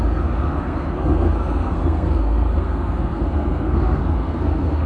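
Steady, loud rumble of the Penang Hill funicular railway car running downhill on its track, with no breaks or separate knocks.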